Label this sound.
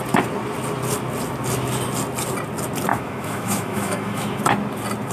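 dough kneading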